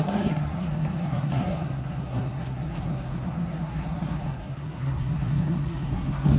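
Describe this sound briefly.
Mitsubishi L300 4x4 van's 2.4-litre 16-valve petrol engine running under load as the van crawls up a rock step.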